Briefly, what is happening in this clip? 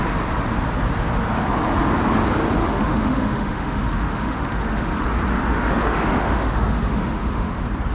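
Road traffic: several cars passing one after another, each a rush of tyre and engine noise that swells and fades, over a steady low rumble.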